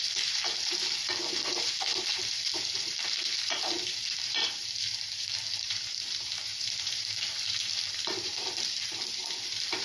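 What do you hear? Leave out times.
Fritters shallow-frying in hot oil in a cavity pan, with a steady sizzle. Frequent light clicks and scrapes come from a spoon turning them in the pan's cups.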